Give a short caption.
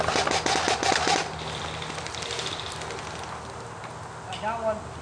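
M4-style airsoft electric rifle firing on full-auto.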